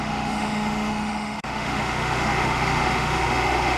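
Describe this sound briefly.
Woodland Mills HM122 portable band sawmill running steadily, its small gas engine under load as the band blade saws through a redwood log.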